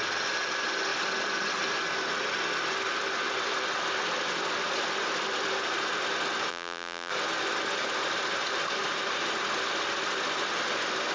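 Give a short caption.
2006 Honda Ridgeline's 3.5-litre V6 idling steadily just after start-up, with its newly replaced power steering pump running.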